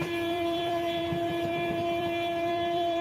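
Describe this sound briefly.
Indian Railways passenger train rolling, heard from inside the moving coach: a steady rumble with wheels clicking over rail joints.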